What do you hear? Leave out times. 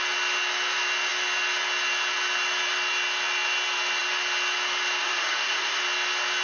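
Proxxon MF 70 mini milling machine running under CNC control, its small end mill cutting into an aluminium plate: a steady whine from the spindle over a continuous cutting hiss, unchanged throughout.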